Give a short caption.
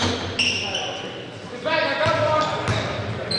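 A basketball game on a hardwood gym floor: repeated ball bounces, short high sneaker squeaks and players' shouts, all echoing in a large hall.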